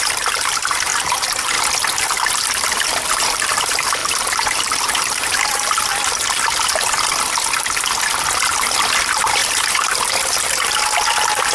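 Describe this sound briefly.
Shallow spring-fed stream trickling steadily, a continuous fine patter of small drips and splashes.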